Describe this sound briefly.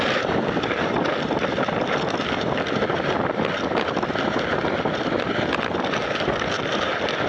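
Wooden sled's runners scraping over packed snow at speed, with wind rushing on the sled-mounted microphone.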